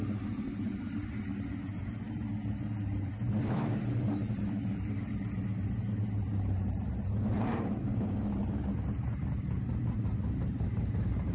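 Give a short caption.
2019 Ford F-150's 5.0 V8 idling with a deep rumble through a cat-back dual exhaust with a Flowmaster 40 muffler, the factory catalytic converters still in place.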